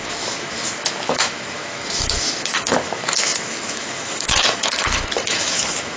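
Wrapping being peeled off a small boxed iPod Touch by hand: scattered crinkles and light clicks, with one sharper crack a little past the middle.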